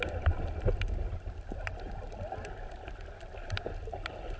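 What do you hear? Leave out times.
Muffled underwater water noise heard through a camera held beneath the surface: steady sloshing and gurgling with a low rumble, and scattered sharp clicks and knocks.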